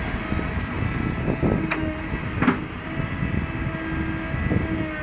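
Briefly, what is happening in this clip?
Diesel engines of a Fendt tractor and a yellow excavator running while they tow a mired box trailer out of mud on a chain, with a steady engine tone and irregular thumps throughout.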